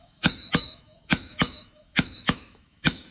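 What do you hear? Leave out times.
Two hand hammers striking a red-hot bolo (machete) blade on an anvil in turn, shaping it.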